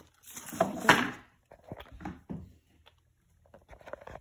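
Plants and decorations being handled and pulled out of a glass terrarium: a loud leafy rustle about half a second to one and a half seconds in, then scattered light knocks and rustles.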